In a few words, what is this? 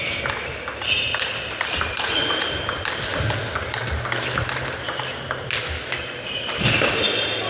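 table tennis ball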